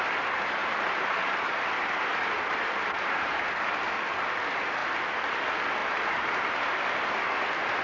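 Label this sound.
audience applause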